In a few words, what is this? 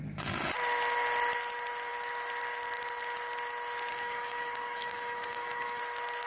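welding arc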